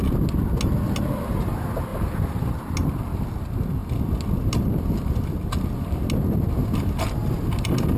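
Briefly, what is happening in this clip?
Wind buffeting the microphone of a bike-mounted GoPro Hero 2 camera while riding: a loud, uneven low rumble, with scattered light clicks and rattles from the moving bicycle and mount.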